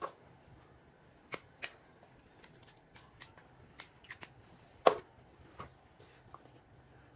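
Scattered light clicks and taps of small plastic spray bottles being handled and pumped onto skin, with one louder knock about four and a half seconds in.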